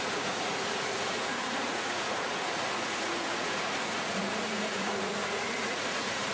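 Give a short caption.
Steady, loud din of a bucket-line gold dredge at work: an even, unbroken rushing noise of machinery, gravel and water.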